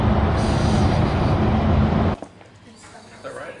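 Road noise inside a car travelling at motorway speed: a loud, steady rumble of tyres and engine that cuts off abruptly about two seconds in, leaving quiet room tone with faint speech near the end.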